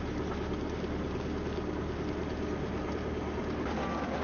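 Steady low drone of a moving vehicle, with wind noise on the microphone. About four seconds in it switches abruptly to louder, rougher wind and road noise.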